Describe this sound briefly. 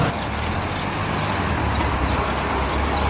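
Cars and a motorcycle driving past one after another, their engines running.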